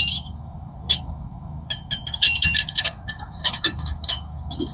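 Metal clicking and clinking as a folding metal H-frame is opened out and fitted into the top of an aluminum camping box: a dozen or so irregular light knocks and taps, with a brief metallic ring about two and a half seconds in.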